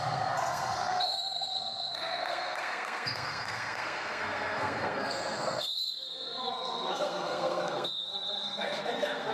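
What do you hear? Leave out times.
Basketball game in a large gym hall: a ball bouncing on the hardwood floor and players' voices calling out, echoing.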